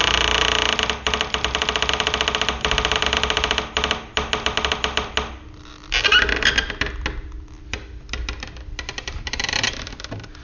Poznan, Jerzyce district, office - door solo #2
door to the bathroom in my office has the right notes in its hinges. couldn't resist myself to this crisp instrument and ripped a solo quickly